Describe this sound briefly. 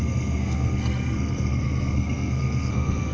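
Steady low rumble of a car's engine and tyres heard from inside the cabin while driving, with a faint steady high whine above it.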